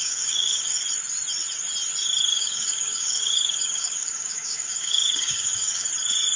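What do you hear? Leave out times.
Insects calling: a steady high-pitched drone.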